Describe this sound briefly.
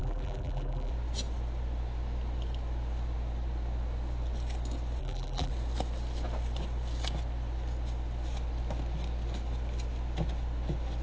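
Small plastic clicks and light rattles of wiring-harness connectors and interior trim pieces being handled.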